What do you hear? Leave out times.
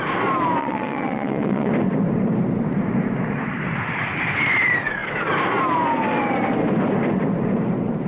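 Formation of Air Force jet aircraft flying low overhead, a heavy jet roar.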